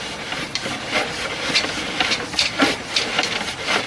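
Sewer inspection camera's push cable being fed into the pipe, rubbing with a steady hiss and scattered light clicks.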